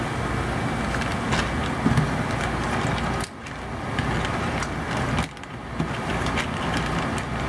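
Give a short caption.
Crab claws in sauce sizzling in a hot stainless-steel pan while a spatula stirs them: a steady sizzle with a few knocks and scrapes of shell against spatula and pan.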